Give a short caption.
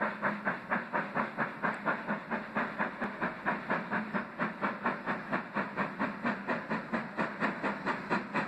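BR Standard Class 4MT 2-6-4 tank steam locomotive working hard up a steep gradient.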